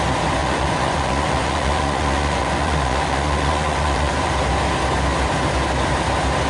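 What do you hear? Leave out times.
KiHa 47 diesel railcar's engine idling steadily while the railcar stands still.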